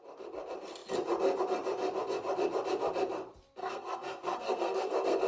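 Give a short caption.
Hand rasp rasping across the wood of a glued-up corbel, working out unevenness between its sections.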